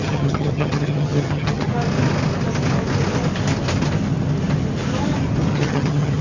Modern Tram.
Tech Note : Olympus LS5 internal microphones.
Brussel-Hoofdstad - Bruxelles-Capitale, Région de Bruxelles-Capitale - Brussels Hoofdstedelijk Gewest, België / Belgique / Belgien, May 2022